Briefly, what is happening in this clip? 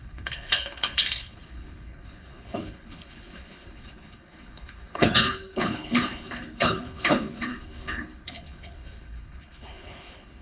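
Corroded steel muffler being wrestled free from under a pickup's exhaust by hand: irregular metal clanks, knocks and scrapes, a few of them ringing briefly.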